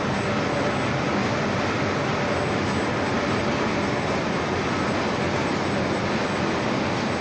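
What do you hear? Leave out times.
Six-colour flexographic printing press running: a steady, even machine noise with a faint constant hum and no separate knocks.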